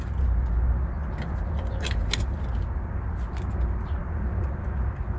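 Light metallic clicks and clinks of hand tools handled against a steel plate, with two sharper clicks about two seconds in, over a steady low rumble.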